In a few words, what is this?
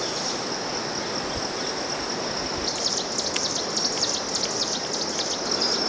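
insects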